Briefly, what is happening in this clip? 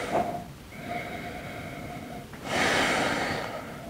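A man sniffing whisky from a tasting glass.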